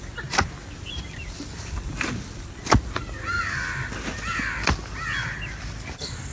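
Three sharp knocks about two seconds apart as a wooden stake is pounded into the soil with a hand-held stone. Birds call in the background between the second and third knocks.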